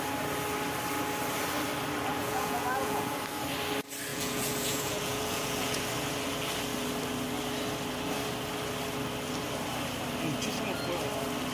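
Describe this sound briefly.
Fire engine's pump engine running with a steady, even drone, over the hiss of a fire hose spraying water.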